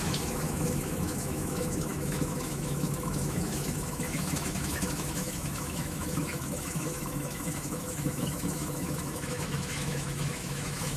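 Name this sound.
running water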